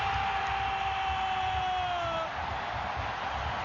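Stadium crowd cheering a goal, a steady wash of noise. Over it the commentator's drawn-out goal shout is held on one note and trails off about two and a half seconds in.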